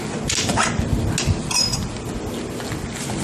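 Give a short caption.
Clicks and scrapes from handling small metal trailer parts.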